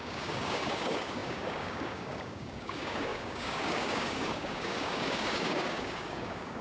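Wind-driven waves on open water: a steady rushing wash that swells and eases every couple of seconds, cutting off suddenly near the end.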